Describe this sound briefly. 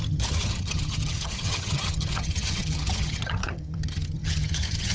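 Kitchen knife chopping vegetables on a plastic cutting board.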